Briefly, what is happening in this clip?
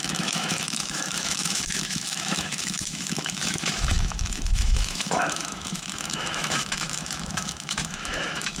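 Birch bark tinder crackling as it burns in a small steel stove, with irregular sharp snaps, mixed with the crinkle of bark and twigs being handled.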